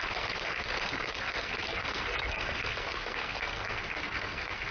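A crowd applauding, many hands clapping steadily throughout.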